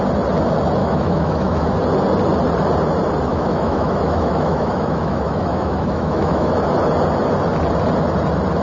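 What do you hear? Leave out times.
Steady low rumbling roar of a volcanic eruption, even and unbroken, with no distinct tones.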